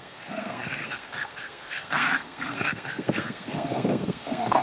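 Two dogs, one a schnauzer, play-fighting in long grass: short whining and growling calls over and over, with scuffling and rustling of the grass as they wrestle.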